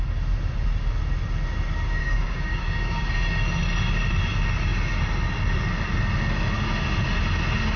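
Locomotive-hauled express passenger train pulling out of the station, a steady rumble of wheels on rails. Faint high squealing tones join about two and a half seconds in.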